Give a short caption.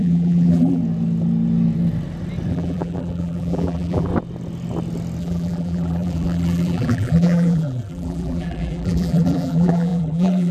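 Ferrari Enzo's V12 with a Boden Autohaus titanium exhaust idling steadily, with several short blips of the throttle.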